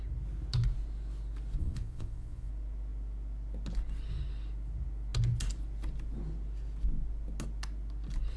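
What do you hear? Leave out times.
Computer keyboard and mouse being used.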